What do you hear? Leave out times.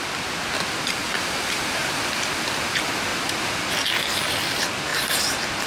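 Close-up eating sounds.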